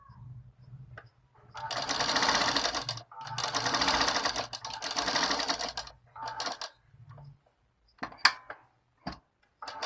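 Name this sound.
sewing machine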